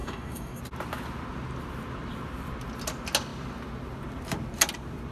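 Onity HT24 card-key door lock's lever handle and latch clicking as the levers are worked, a handful of sharp clicks with the loudest about three and a half and about five seconds in, over a steady low hum.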